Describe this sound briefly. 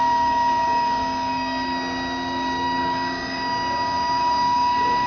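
A steady high-pitched mechanical whine from the 1988 Ford F7000 rollback truck, rising slowly and slightly in pitch, with a lower steady drone underneath.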